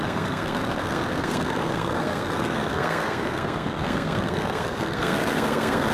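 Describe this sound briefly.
Radio-controlled model airplane in flight, recorded from the airframe: a steady rush of wind and propeller wash over a faint motor-and-propeller drone.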